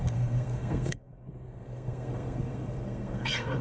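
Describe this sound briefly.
Young puppies whimpering and squeaking: several short, high-pitched cries spaced out over a steady low hum.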